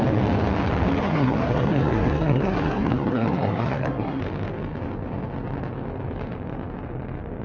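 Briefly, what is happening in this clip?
The rocket motor of an Ababeel ballistic missile climbing after launch.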